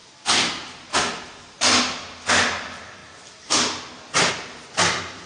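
Footsteps coming down stone stairs: about eight sharp steps at an even pace of roughly one and a half a second, each ringing briefly in the stairwell, with one short break midway.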